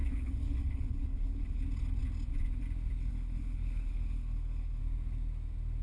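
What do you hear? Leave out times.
A manual car's engine running under way, heard from inside the cabin with low road rumble.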